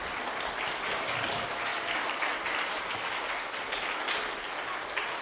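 An audience of children applauding: steady clapping of many hands.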